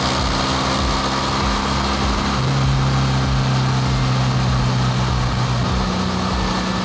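1973 Volkswagen Super Beetle 1303S's air-cooled 1.6-litre flat-four running under way, with road noise. The engine note is steady and changes in pitch about two seconds in.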